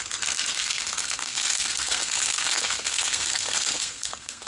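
Clear plastic zip-lock bags of diamond painting drills crinkling as they are handled, a rapid run of small crackles that eases off near the end.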